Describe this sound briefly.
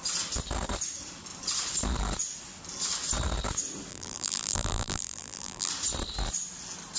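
Automatic mask-making machine's ear-loop spot-welding station cycling steadily.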